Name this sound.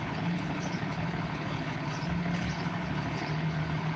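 fire engine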